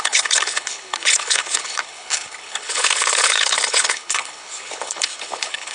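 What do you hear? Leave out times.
Hand-tool work on a wooden hand router: short bursts of scraping and rubbing on wood, with many clicks and taps of small metal parts and a few faint squeaky glides.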